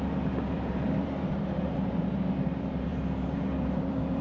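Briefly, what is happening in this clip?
Kubota SVL75 compact track loader's diesel engine running steadily under load.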